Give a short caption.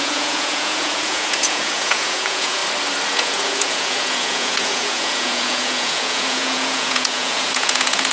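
Firebricks being set for a kiln: scattered single knocks of brick and mallet over a steady hiss.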